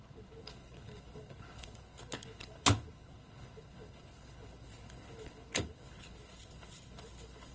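Trading cards being handled and flipped through: faint rustling with two sharp clicks about three seconds apart.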